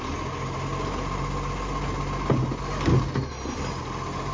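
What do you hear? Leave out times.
Iveco Acco side-loader garbage truck running with a steady diesel hum and whine while its automated arm grabs and lifts a wheelie bin.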